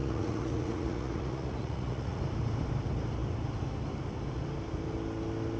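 Kawasaki superbike engine and exhaust heard from the saddle while cruising, with wind and road noise. The steady engine note fades about one and a half seconds in as the throttle eases, then returns and starts to climb near the end.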